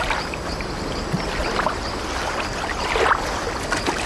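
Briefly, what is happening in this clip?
Sea waves breaking and washing through foam, a steady rush of water with frequent short splashes.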